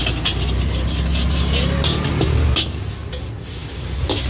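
Metal spatula scraping and clinking against a large steel kadai as scrambled egg bhurji is stirred, with a sharp clink every second or so. A steady low rumble runs underneath, dipping briefly past the middle.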